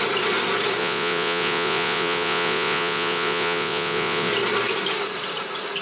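Drill press running steadily, its spindle turning at about 530 RPM with a Starrett revolution counter's tip held in the spindle's center hole. About five seconds in, a lower part of the hum drops out as the counter is pulled off the spindle.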